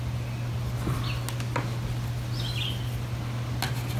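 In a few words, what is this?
bird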